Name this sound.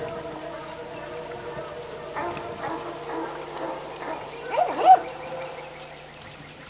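animal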